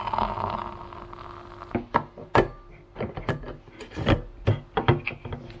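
A continuous sound fades out within the first second or so. Then come irregular sharp knocks and clicks, about a dozen in four seconds, like handling objects or a door.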